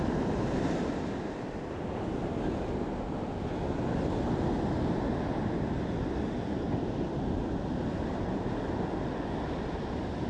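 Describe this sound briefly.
Ocean surf breaking and washing up the beach, with wind buffeting the microphone.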